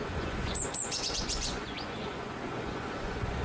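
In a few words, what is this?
songbird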